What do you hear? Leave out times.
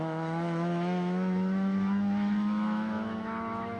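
Rally car engines at full throttle, revving hard and shifting up through the gears as several cars pass in turn.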